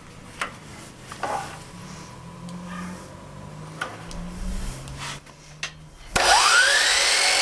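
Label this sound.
miter saw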